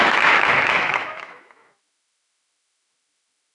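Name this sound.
applause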